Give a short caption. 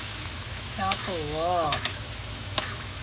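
Teriyaki sauce sizzling around a chicken thigh in a non-stick frying pan as it reduces and thickens, with utensils ticking against the pan as the sauce is spooned over.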